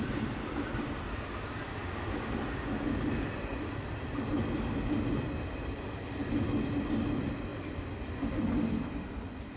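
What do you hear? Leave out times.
Renfe Class 447 electric multiple units and a Class 592 diesel multiple unit passing through the station.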